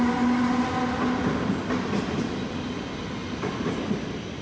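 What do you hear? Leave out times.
NS intercity electric train running along the platform past the listener.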